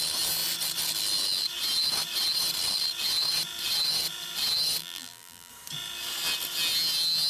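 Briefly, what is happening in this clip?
Carbide-tipped turning tool cutting a spinning blank of colored pencils set in epoxy resin on a Nova Comet II lathe: a steady hissing scrape from the cut, with the lathe's motor hum underneath.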